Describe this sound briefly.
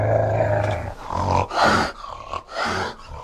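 Large animal vocalizing.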